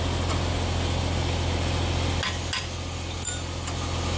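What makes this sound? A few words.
engine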